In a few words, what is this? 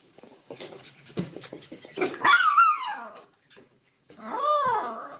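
dog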